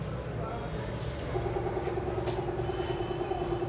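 A steady low motor hum. About one and a half seconds in, a steady, even-pitched drone joins it and holds.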